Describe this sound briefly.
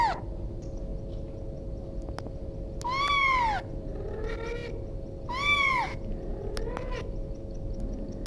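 Young kitten meowing for its mother.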